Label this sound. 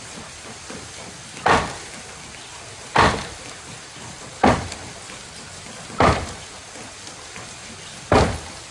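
hammering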